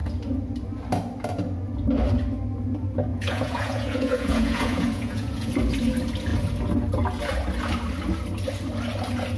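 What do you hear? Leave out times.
Kitchen tap running and splashing into a steel sink while beans are rinsed by hand.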